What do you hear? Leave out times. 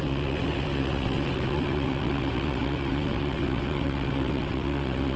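Travel lift (mobile boat hoist) running steadily as it hoists a sailboat out of the water in slings.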